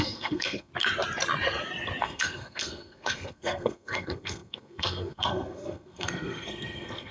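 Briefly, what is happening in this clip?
Close-up eating sounds of someone chewing fish and picking through its bones with the fingers.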